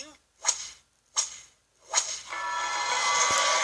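Three sharp whip cracks about three-quarters of a second apart, the comic answer to whether child labour is used. From about halfway a loud, steady sustained sound with several held tones takes over.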